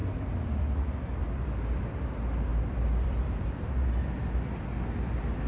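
City street traffic noise: a steady low rumble of passing vehicles with an even hiss above it.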